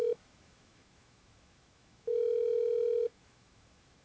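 Ringback tone from an OpenStage 40 desk phone's loudspeaker in hands-free mode, a sign that the dialled call is ringing at the far end. A steady mid-pitched tone cuts off just after the start and sounds again for about a second in the middle.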